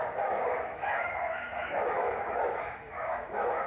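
Shelter dogs barking over and over, one bark closely following another.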